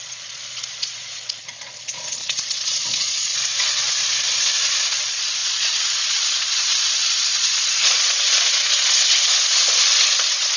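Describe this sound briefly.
A chef's knife slicing button mushrooms on a thick wooden cutting board.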